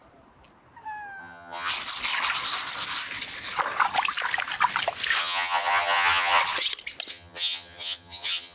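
A cat gives one short falling meow about a second in. Then a steel-wool scourer scrapes over a beef hoof in a dense, rapid scratching for about five seconds. After that a knife is drawn along a sharpening rod in quick separate strokes, about three to four a second.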